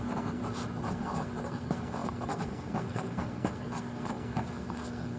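Pencil writing on paper: faint, irregular scratching strokes as a word is written out by hand.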